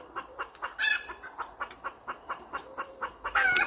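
Chickens clucking in a quick, steady run of short clucks, with two louder, higher calls: one about a second in and one near the end.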